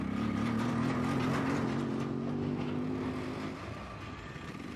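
An engine running, its pitch rising a little over the first second and a half, then holding and fading about four seconds in.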